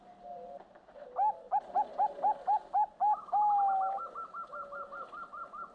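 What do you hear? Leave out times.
Zebra dove (Bangkok perkutut) singing.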